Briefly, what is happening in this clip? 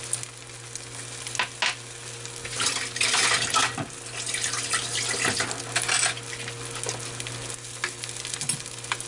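Egg-battered pollack fillets (dongtae-jeon) sizzling as they fry in oil in a nonstick frying pan.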